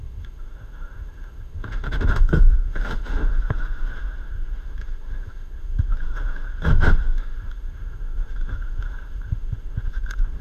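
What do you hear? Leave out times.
Double-bladed kayak paddle strokes in a shallow creek: irregular splashes and drips of water, with a few sharp knocks.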